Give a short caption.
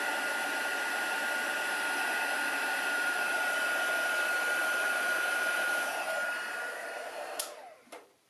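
Craft heat tool (embossing heat gun) running steadily, a rush of hot air with a steady high whine, melting clear embossing powder on stamped ink.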